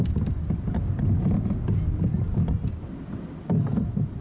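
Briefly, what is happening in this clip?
Wind rumbling on the microphone, with scattered clicks and knocks as a bass is handled in a landing net and lifted out.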